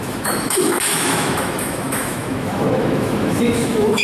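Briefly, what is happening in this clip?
Table tennis balls clicking off bats and tables in short, irregular runs of quick strokes. Rallies are going on at more than one table at once.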